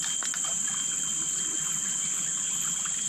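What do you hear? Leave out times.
Water trickling and pouring into a flooded river, under a steady high-pitched insect drone.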